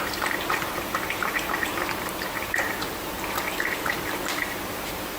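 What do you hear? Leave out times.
Bengal cat lapping water from a stainless-steel sink.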